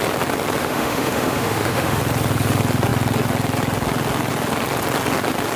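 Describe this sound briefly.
Heavy rain falling steadily, hitting an umbrella overhead and the paved road.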